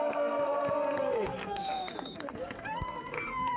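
Crowd cheering with long drawn-out shouts: a sustained shout that falls off after about a second and a half, scattered handclaps, then another long shout toward the end.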